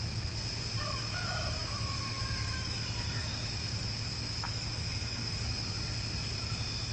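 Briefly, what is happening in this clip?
Steady high-pitched chorus of night insects, crickets, over a low steady hum.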